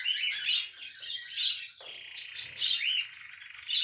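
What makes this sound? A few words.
cockatiel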